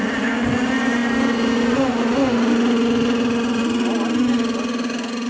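Radio-controlled racing boat motors running at speed on the water: a steady, even whine with small wobbles in pitch.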